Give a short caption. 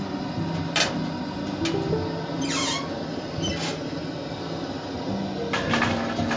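Metal handling at a Coleman folding camp oven: a sharp click.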